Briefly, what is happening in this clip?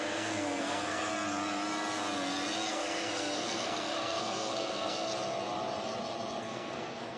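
Racing boats' 30 hp three-cylinder outboard engines running flat out, a loud, steady drone of several engines whose pitches waver against each other.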